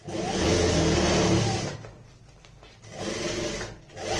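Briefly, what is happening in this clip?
Industrial sewing machine stitching through layered fabric in short runs.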